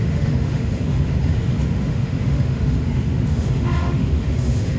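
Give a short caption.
Container freight train wagons rolling past on the rails: a continuous low rumble and rattle of steel wheels on track.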